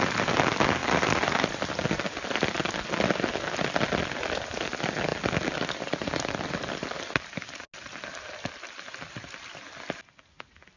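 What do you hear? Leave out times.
Rain falling steadily, a dense patter of close drops ticking.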